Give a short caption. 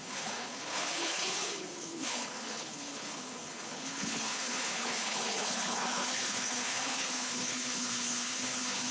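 Armattan 290 quadcopter's brushless motors and propellers buzzing in flight, the pitch swinging up and down with the throttle during acro manoeuvres.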